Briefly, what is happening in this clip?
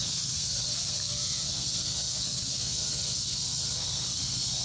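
Steady outdoor ambience: a constant high-pitched insect drone over a low rumble, with no distinct calls or impacts.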